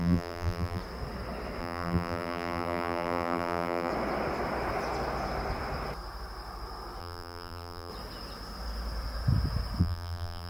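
Outdoor ambience: a steady rushing noise that stops suddenly about five and a half seconds in, gusts of wind buffeting the microphone, and a constant high insect drone, with cricket chirps near the end.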